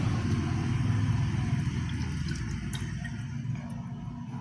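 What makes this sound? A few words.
dripping water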